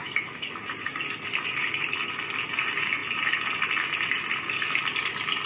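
Brinjal slices coated in besan and spices sizzling steadily as they shallow-fry in hot oil in a steel kadai, a continuous hiss with fine crackling.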